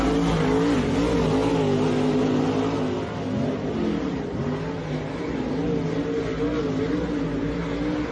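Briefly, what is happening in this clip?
Two dirt-track race car engines running at speed around the oval. Their pitch rises and falls as the drivers lift and get back on the throttle through the turns.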